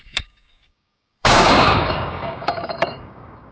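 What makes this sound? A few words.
rifle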